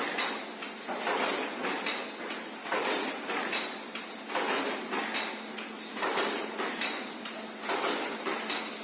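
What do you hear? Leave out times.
HAFA fully automatic saw blade machine running, fitting saw blades to cartons.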